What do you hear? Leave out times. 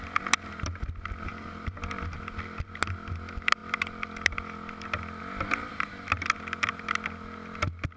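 Dirt bike engine running at low revs, its pitch rising and falling as the bike is ridden slowly, with many sharp ticks of hail striking the helmet-mounted camera throughout.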